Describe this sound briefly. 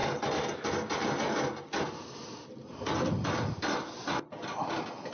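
Phillips screwdriver turning screws into the sheet-metal bracket of an oven broil element.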